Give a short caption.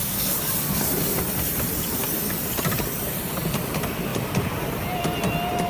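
Miniature steam locomotive passing close by with its train of carriages: steam hissing from around the cylinders, with the rumble of the train and irregular clicks and knocks of the wheels on the track.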